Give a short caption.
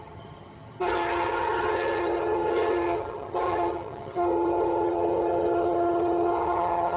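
Horn of an Amtrak GE P42DC Genesis locomotive sounding the grade-crossing signal as the train approaches: long, long, short, long.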